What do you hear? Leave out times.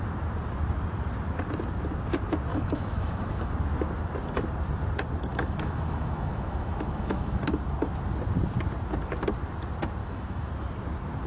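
Scattered light clicks and taps of a Phillips screwdriver turning screws out of a scooter's plastic under-seat bucket.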